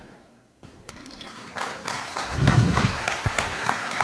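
Audience applause: many hands start clapping about a second in, and the clapping swells to a steady level.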